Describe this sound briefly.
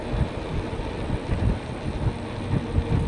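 Wind buffeting the microphone on a moving e-bike: a gusty, uneven low rumble, with a faint steady tone underneath.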